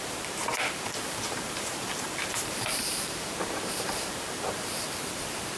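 Small clicks and taps as screws and fingers are handled on a MacBook Pro's aluminium bottom case: one sharp click about half a second in, then a few fainter ticks and light rustles.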